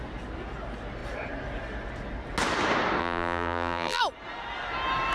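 A starting pistol fires once about halfway through, a sharp crack that rings out through a large indoor hall over steady crowd murmur. A loud shout with falling pitch follows about a second and a half later.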